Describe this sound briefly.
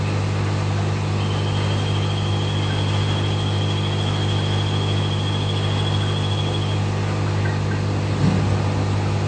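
Aquarium pump running: a steady low electrical hum over a faint hiss.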